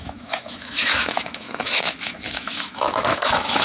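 Paper rustling and crinkling as the pages of a hardcover storybook are handled, in short bursts, with the loudest rustle about three seconds in.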